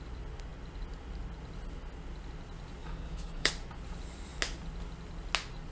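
Three sharp clicks about a second apart, over a steady low hum.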